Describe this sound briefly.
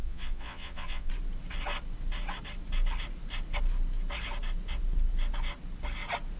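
Blue wax crayon writing a word on paper: a run of short, scratchy strokes with brief gaps between letters, over a steady low hum.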